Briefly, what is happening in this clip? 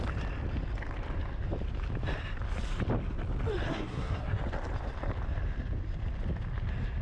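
Wind buffeting the microphone of a mountain bike's body-mounted camera as the bike rolls over a rocky dirt trail. Tyres crunch on gravel and stones, and the bike rattles with many small clicks and knocks.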